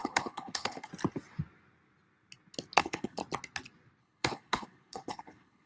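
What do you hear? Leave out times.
Typing on a computer keyboard in several quick runs of keystrokes with short pauses between them.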